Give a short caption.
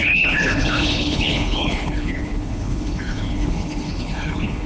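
Woodland songbirds singing in short repeated phrases, several of them ending in rapid trills, over a faint steady low hum.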